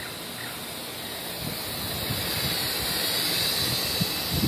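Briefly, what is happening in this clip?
WLtoys V959 quadcopter's small electric motors and propellers whining in flight.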